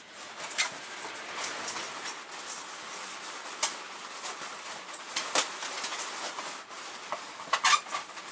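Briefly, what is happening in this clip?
Latex balloons, metallic rose and black, rubbing and squeaking against each other as they are pushed and twisted by hand into a balloon arch, with irregular light taps and two short squeaks.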